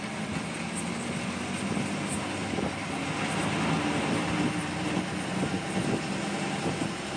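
Engine and road noise of a moving KSRTC Sarige bus, heard from inside the cabin: a steady drone with an engine hum that grows a little stronger around the middle.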